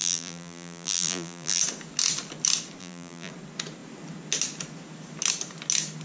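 Socket ratchet with a 5 mm Allen bit clicking in about eight short bursts, with a pause midway, as it undoes the Allen bolts of a motorcycle's front brake master cylinder clamp.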